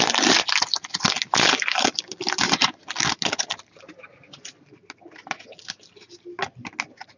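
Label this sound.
card wrapper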